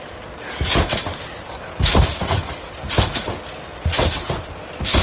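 A child bouncing on a trampoline: five landings on the mat at about one a second, each a short thump, the loudest about one and a half seconds in.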